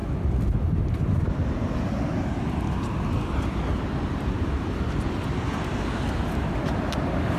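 Steady low rumble of wind buffeting a phone microphone over the wash of the sea, with a single click near the end.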